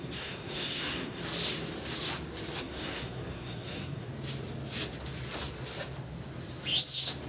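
Soft rustling and scraping of things being handled and shifted on the floor, then near the end a brief, loud, high-pitched chirp or squeak that rises and falls in pitch.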